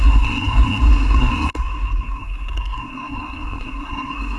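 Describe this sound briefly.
BMW R1200GS boxer-twin motorcycle engine running on the move, with heavy wind rumble on the bike-mounted microphone.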